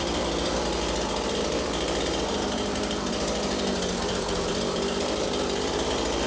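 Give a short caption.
Echo SRM-2620 string trimmer's small two-stroke engine running steadily at a low, slightly wavering idle.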